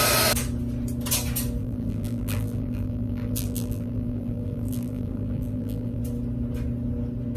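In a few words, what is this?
hair dryer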